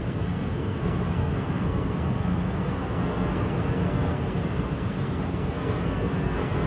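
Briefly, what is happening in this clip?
Steady low rumble of a car ferry's engines, heard from inside a vehicle on the car deck.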